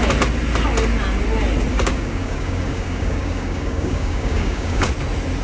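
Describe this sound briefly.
Interior noise on the upper deck of a moving double-decker bus.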